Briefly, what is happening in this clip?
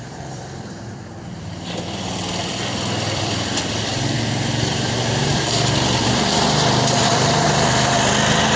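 Landmaster LM650 utility vehicle's 653 cc engine driving past on gravel.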